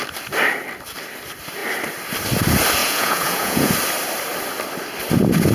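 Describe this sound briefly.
Skis scraping and hissing on hard snow in a series of turns.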